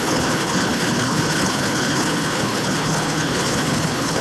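Dixie Chopper zero-turn mower running loud and steady while it pushes and chops up a pile of dry leaves.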